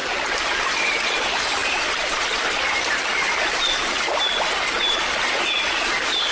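A stream running steadily with birds chirping over it; in the second half one bird repeats a short high chirp five times at an even pace. The sound cuts out completely for a moment near the end.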